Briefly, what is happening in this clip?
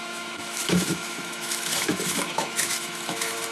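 Scattered knocks of a pot and raw beef being handled in a kitchen sink.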